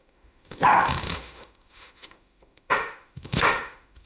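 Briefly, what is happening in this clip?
Chef's knife cutting an onion on a bamboo cutting board.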